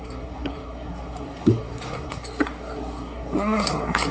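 Handling noise of a plastic security camera and its cable: scattered small clicks and rustles, with one sharp click about one and a half seconds in. Near the end there is a brief hum from a voice.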